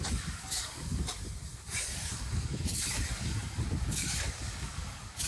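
A metal spatula scraping and clinking against an iron kadai as boiled chickpeas are stirred into masala, in irregular strokes about once a second. A low, steady rumble runs underneath.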